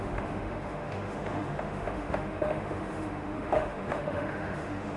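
Hands patting and pressing soft dough flat against a tabletop: scattered soft taps, with a couple of sharper knocks in the last two seconds, over a steady background hum.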